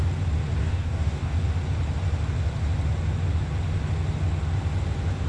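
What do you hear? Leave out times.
Steady low rumble of an idling engine, even in level throughout.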